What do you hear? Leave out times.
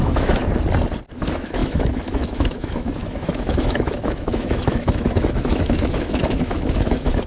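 Mountain bike descending a rough dirt forest trail: a continuous rumble of tyres over dirt and roots with wind on the microphone, broken by frequent knocks and rattles of the bike over bumps.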